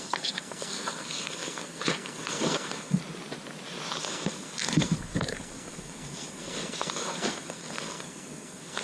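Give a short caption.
Close rustling and crunching of a hiker's jacket and gear being handled, with snow crunching under it.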